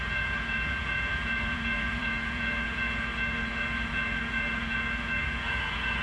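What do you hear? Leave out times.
Diesel engine of a Herzog boom truck idling on a rail crossing, a steady low rumble, under a constant high-pitched ringing tone.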